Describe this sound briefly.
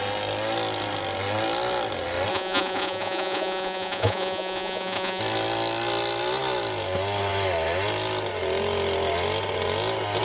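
Two-stroke chainsaw running and cutting through firewood logs, its engine pitch rising and falling as the chain bites and frees.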